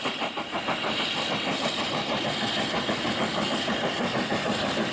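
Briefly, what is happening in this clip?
Maunsell Q class 0-6-0 steam locomotive No. 30541 working a passenger train, its exhaust beating in a quick, steady rhythm.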